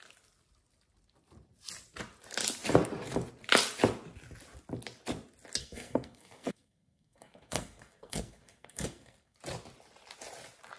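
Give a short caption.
Hands kneading, stretching and folding a large lump of slime with clay mixed in: sticky squishing with dense clusters of crackly clicks, in bouts separated by a few short pauses.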